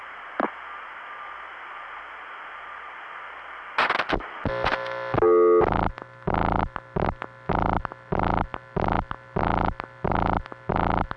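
Analog long-distance telephone line after the operator drops off: steady line hiss with a single click, then a flurry of switching clicks and tones about four seconds in. This is followed by a harsh pulsing busy signal, about one and a half pulses a second, which cuts off suddenly near the end.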